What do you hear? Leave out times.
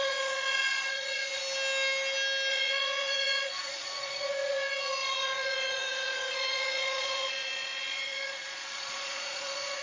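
Handheld trim router running at full speed with a steady high whine while trimming the edge of a cast epoxy resin tabletop.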